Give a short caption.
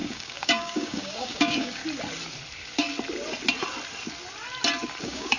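Parboiled meat frying in hot oil with golden-brown onions in an aluminium pot, a steady sizzle, while a metal ladle stirs and scrapes against the pot in repeated clinks and scrapes. This is the frying of the meat before the ground spices go in.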